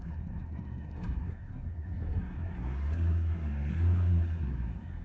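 Renault Master van engine idling steadily after a successful start, then revved twice in quick succession about halfway through before settling back to idle. It is running again because the replaced immobiliser ring now reads the key.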